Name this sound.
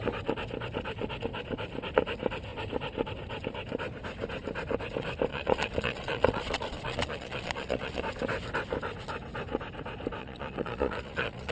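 dog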